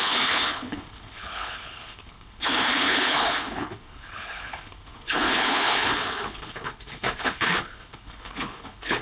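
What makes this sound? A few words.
balloon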